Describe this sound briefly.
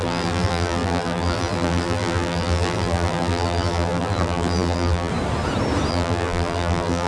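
Small sea waves washing onto a sandy beach, a steady rush of surf.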